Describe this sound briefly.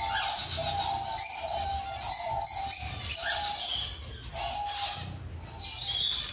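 Mixed flock of aviary birds chirping and calling, with many short high chirps throughout and, in stretches, a lower repeated call.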